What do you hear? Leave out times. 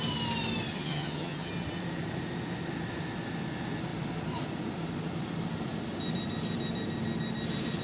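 DB class 1440 Alstom Coradia Continental electric multiple unit arriving and braking to a stop.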